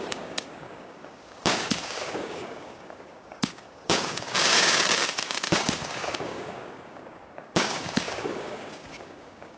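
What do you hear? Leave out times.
A 15-shot roman candle barrage cake firing.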